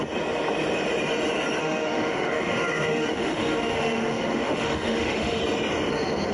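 LEGO train running past close by on plastic LEGO track: a steady running noise of the motor and wheels, with a faint whine through it.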